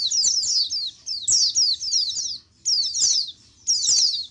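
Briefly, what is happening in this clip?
A flock of white-eyes (pleci) in an aviary chattering and singing all at once.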